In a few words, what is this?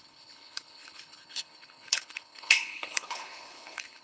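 handling clatter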